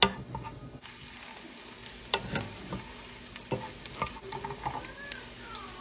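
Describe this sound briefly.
Garlic sizzling in hot oil in a nonstick frying pan, stirred with a wooden spatula.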